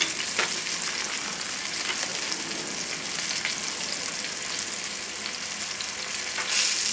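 Bone-in chicken thighs coated in brown rice flour sizzling in oil in a stainless steel skillet over a high flame: a steady frying hiss that swells briefly near the end.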